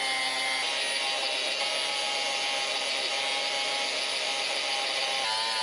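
Angle grinder with a flap disc grinding down the rivet heads on a motorcycle drive chain link, so that the pin can be knocked out and the old chain removed. Steady motor whine over the rasp of metal on the disc, the whine stepping slightly higher near the end.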